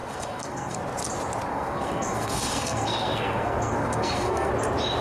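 Hand wire stripper and electrical wire being handled: small high clicks and a few brief squeaks as the stripper works the insulation, over a low steady hiss.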